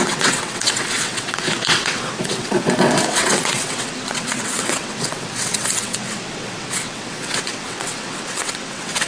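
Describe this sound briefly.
Origami paper being folded and creased by hand: faint, irregular rustling and crinkling with short sharp clicks as the folds are pressed down.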